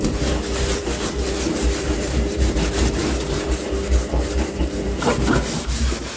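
Damp microfibre cloth rubbing and scrubbing over a wet stainless steel sink and draining board, with a faint steady hum underneath. A brief louder squeak or knock comes about five seconds in.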